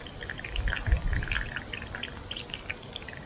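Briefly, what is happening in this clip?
Filtered water trickling from a Sawyer squeeze filter into a smoothie pouch as the soft plastic water bag is squeezed, with faint fine crackling throughout.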